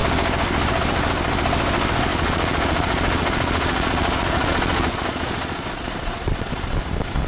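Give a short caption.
Portable engine-driven band sawmill running and sawing saman (rain tree) wood: a loud, steady mechanical din with a high whine.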